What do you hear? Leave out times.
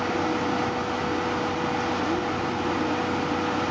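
C57-class steam locomotive standing in steam: a steady hiss with a constant whine and hum, unchanging throughout.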